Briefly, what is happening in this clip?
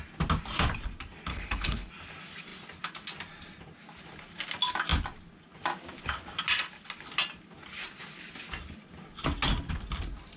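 Irregular metallic clicks, clinks and knocks of engine mounting bolts and hand tools being handled while a Honda CBR125R engine is fitted into its frame, with heavier thumps now and then.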